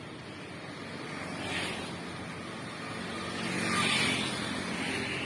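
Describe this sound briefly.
Road traffic passing close by: motor scooters and small cars going by one after another, each swelling and fading as it passes.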